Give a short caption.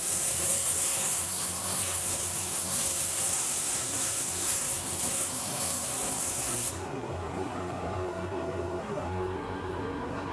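Gravity-feed automotive spray gun hissing steadily as it sprays silver sealer onto a panel.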